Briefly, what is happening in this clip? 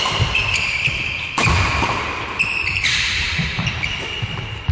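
Badminton rally.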